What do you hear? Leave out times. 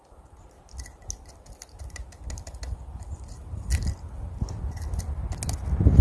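A knife blade scraping and chipping hardened tree sap off the bark of a conifer trunk.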